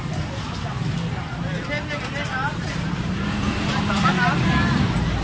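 A car engine running at low speed close by, its hum rising and falling about three and a half to four and a half seconds in, over the chatter of a crowded street.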